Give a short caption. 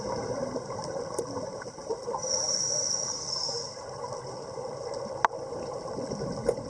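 Underwater ambience of scuba breathing through a regulator: a recurring hiss and a bubbling gurgle.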